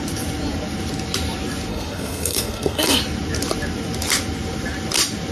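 Plastic clicks and knocks from a Minecraft Nerf hammer blaster being handled and loaded with foam darts: about five sharp clicks spread over a few seconds, over a steady low background hum.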